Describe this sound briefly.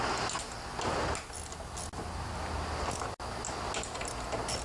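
Light metallic clicks and rattles of a hand tool and small bolts as a fuel pump is fastened back onto its bracket on a lawn tractor engine. The clicks come irregularly.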